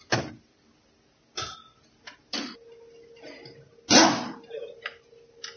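Scattered metal clicks and knocks from parts being handled on a partly disassembled GM 6T75 automatic transmission, with one louder clunk about four seconds in.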